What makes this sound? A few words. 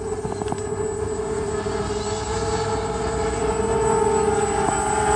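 drone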